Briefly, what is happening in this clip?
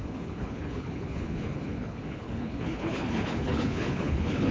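R68 subway car running through a tunnel, heard from inside the car.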